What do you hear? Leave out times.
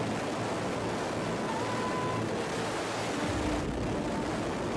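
Freefall airstream rushing over a skydiving camera's microphone.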